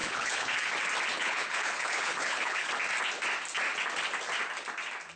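Audience applauding: many people clapping at once, a dense, loud patter of claps that breaks off suddenly near the end.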